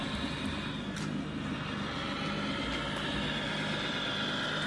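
1/14 scale RC MAN tipper truck driving slowly over gravelly dirt: a steady low engine drone with a higher whine that rises and falls slightly above it, and one sharp click about a second in.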